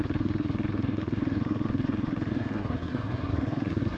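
Motorcycle engine running steadily at low, constant revs with a fast, even beat.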